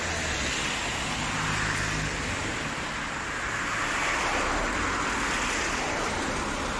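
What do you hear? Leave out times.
Street traffic: car engines and tyre noise on the road.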